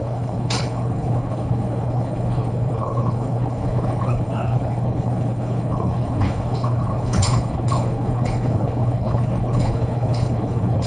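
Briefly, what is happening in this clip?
Steady low hum of room tone.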